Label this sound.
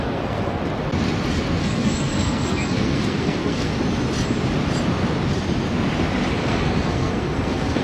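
ambient noise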